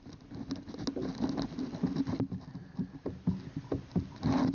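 Scattered light taps and clicks of handling noise, with a busier cluster near the end.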